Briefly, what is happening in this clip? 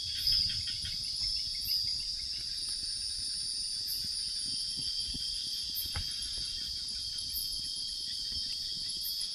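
Crickets and other night insects in a steady, high-pitched chorus, over the low crackle of a wood fire, with a few soft knocks.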